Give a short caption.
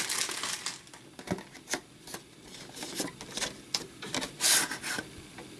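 Plastic shrink wrap being torn and crinkled off a metal trading-card tin, with many sharp clicks and taps as the tin is handled.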